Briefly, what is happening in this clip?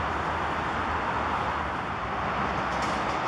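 Jet engines of a Boeing 747-400 airliner on final approach, a steady loud rush.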